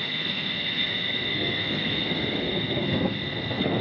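Surf washing and rushing through the shallows, with wind on the microphone and a steady high-pitched whine underneath.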